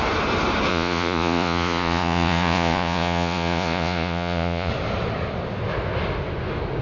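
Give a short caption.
Four-engine Airbus A340 jet airliner taking off at full thrust.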